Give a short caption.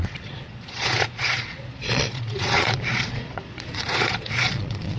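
A kitchen knife cutting through bunches of leafy saag greens: about half a dozen separate cuts, spaced irregularly.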